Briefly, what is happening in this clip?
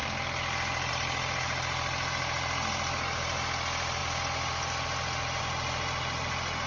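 Eicher 548 tractor's diesel engine running steadily at a constant speed, with no revving, while the tractor sits in deep paddy-field mud.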